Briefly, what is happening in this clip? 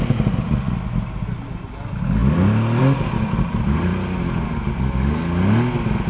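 Suzuki 4x4's engine revving up and down again and again as it crawls a steep rocky climb.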